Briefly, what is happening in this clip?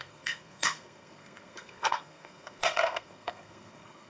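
Hard plastic model-kit parts of a small Going Merry ship model clicking and snapping as they are pressed and fitted together by hand: an irregular string of sharp clicks.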